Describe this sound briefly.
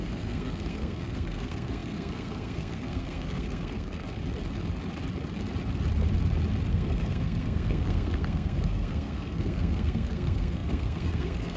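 Car driving on wet streets in heavy rain: steady rain and tyre noise over the running engine.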